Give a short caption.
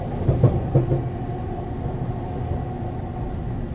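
Running noise heard inside a JR 189-series electric train's motor car (MoHa 189) travelling at speed: a steady hum from the motors and running gear under the floor.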